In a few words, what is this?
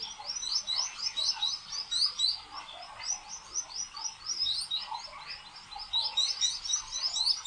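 bird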